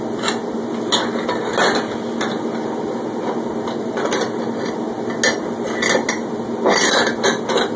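Metal spoon clinking and scraping against ceramic mugs as a small child dips and fishes an egg out of a cup of dye: scattered light clinks, with a louder cluster about six and a half seconds in.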